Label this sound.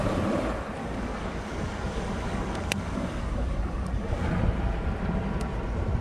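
ocean waves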